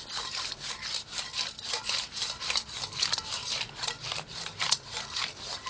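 Mussel and clam shells clacking against each other and the stainless steel sauté pan as the linguine are tossed, a rapid irregular clatter like castanets, with one louder knock near the end.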